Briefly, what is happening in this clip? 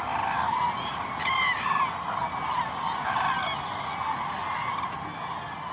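A large flock of common cranes calling together: a dense chorus of many overlapping trumpeting calls.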